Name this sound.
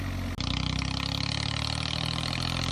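tractor engine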